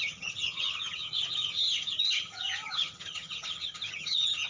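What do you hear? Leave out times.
A flock of young kampung (Indonesian native) chickens clucking and calling continuously, with a few louder calls now and then.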